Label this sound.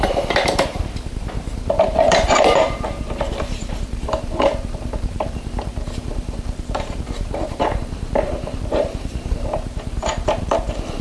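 light stand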